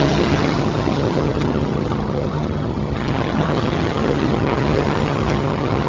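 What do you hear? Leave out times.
Ocean surf washing against a rock jetty, with wind rushing over the microphone.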